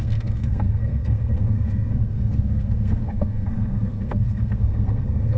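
Small boat's outboard motor running with a steady low rumble, with a few faint clicks over it.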